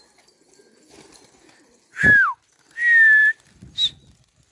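Person whistling: a short loud whistle that slides down in pitch about two seconds in, then a longer steady whistle a moment later, and a brief high chirp about four seconds in.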